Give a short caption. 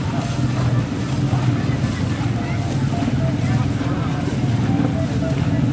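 Wind rumbling on the microphone over distant voices along a river.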